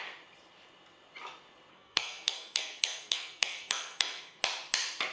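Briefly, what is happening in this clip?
A knife striking a cooked crab claw to crack the shell.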